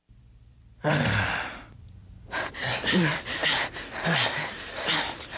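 A person out of breath: one loud gasping exhale about half a second in, then quick, heavy panting, two or three breaths a second, as after running to escape.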